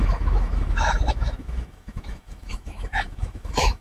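Low rumble from wind and handling on a handheld camera's microphone as the camera is turned, with a few short scratchy noises.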